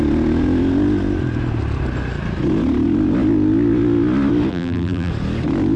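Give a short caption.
Motocross bike engine at race pace, its pitch rising and falling over and over as it is revved hard and backed off.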